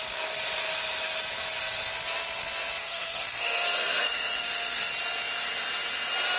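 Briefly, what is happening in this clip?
Cordless angle grinder running without a break, grinding a new edge onto the carbide teeth of a stump grinder's cutter wheel. The motor's whine sags and recovers in pitch as it bites, and the high grinding hiss breaks off briefly several times.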